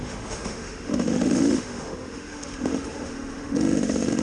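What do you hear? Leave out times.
Gas Gas EC 300R two-stroke enduro motorcycle engine revving in repeated throttle bursts with quieter let-offs between them.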